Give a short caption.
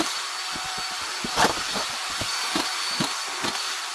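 Power screwdriver work on drywall.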